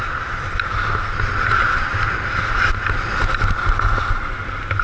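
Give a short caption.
Skis sliding and hissing over snow on a downhill run, with wind buffeting the helmet camera's microphone as a steady low rumble.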